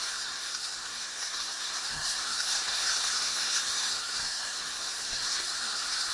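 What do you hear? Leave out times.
River whitewater rushing and splashing around a kayak running a rapid.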